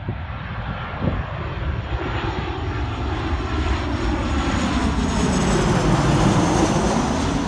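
Ryanair Boeing 737 jet on final approach, passing low overhead: the engine noise grows steadily louder, peaks about six to seven seconds in, then begins to fade, with a hollow whoosh that sweeps down in pitch and back up as the aircraft goes over.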